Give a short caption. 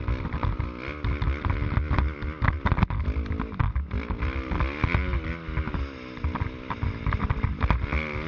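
Dirt bike engine running hard under throttle, its pitch climbing and dropping again and again as the rider opens and closes the throttle.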